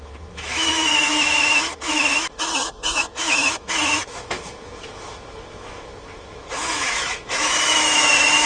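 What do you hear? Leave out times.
Cordless drill with a twist bit boring holes into hard, dry black walnut.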